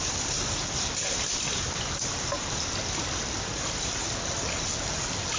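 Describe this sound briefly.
Whitetail buck wading across a shallow brook.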